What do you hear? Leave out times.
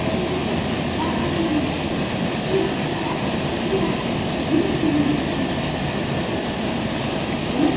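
Standing JR 225-5000 series electric train, doors open.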